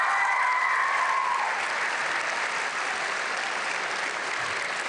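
A large crowd of students clapping, with a few cheering shouts that rise and fall in pitch in the first second or two, then steady applause easing off slightly.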